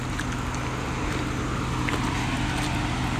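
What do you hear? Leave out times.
A steady low engine hum, as of an engine idling, with a few faint ticks.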